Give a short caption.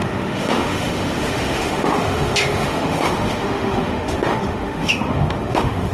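Tennis rally on a hard court: the ball pops off racquet strings and bounces.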